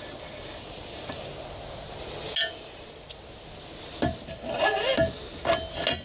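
Stainless steel outboard propeller being slid onto the splined propeller shaft, clinking against the shaft and thrust washer. One click comes about two seconds in, then four quick metallic knocks near the end, some with a short ring.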